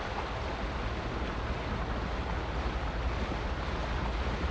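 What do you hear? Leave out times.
Steady wind rumble on the microphone over the rush of water from a motor cruiser under way.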